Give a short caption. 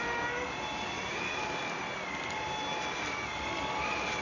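Dyson cordless stick vacuum running steadily: a high whine over a constant hiss, the whine's pitch wavering a little.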